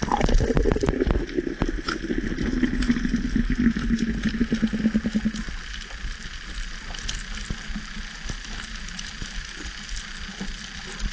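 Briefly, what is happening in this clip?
Underwater reef ambience: a steady fine crackle of many small clicks, typical of snapping shrimp on a coral reef.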